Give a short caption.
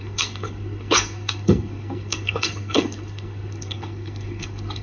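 A man chewing and smacking his lips on tender stewed beef foot and skin, with irregular sharp mouth clicks and small clusters of chewing noise. A faint steady low hum underneath.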